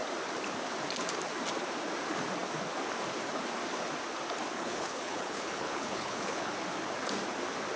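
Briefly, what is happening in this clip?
Shallow stream rushing over a stony riffle, a steady loud wash of water.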